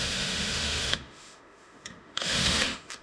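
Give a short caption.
Cordless drill boring out the converter feed orifice in a Powerglide transmission's cast pump body. It runs in two bursts.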